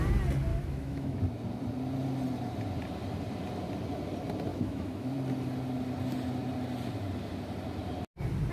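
Car engine and road noise heard from inside the cabin while driving: a steady low rumble with a droning hum that rises in and fades out twice. Near the end the sound cuts out for an instant, and voices follow.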